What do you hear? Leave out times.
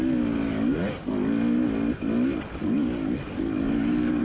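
Off-road motorcycle engines revving up and down through the gears as dirt bikes ride past. There are several bursts of revving.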